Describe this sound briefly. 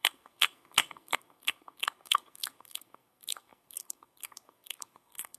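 ASMR mouth sounds close to the microphone.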